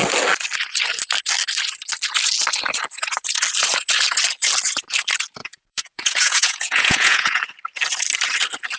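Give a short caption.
Latex balloons being handled, twisted and pressed into place: irregular runs of scratchy rubbing and crackling from rubber against rubber, broken by short pauses.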